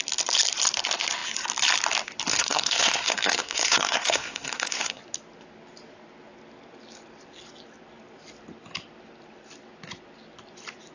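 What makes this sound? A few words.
card pack wrapper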